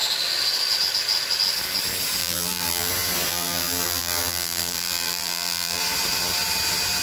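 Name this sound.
angle grinder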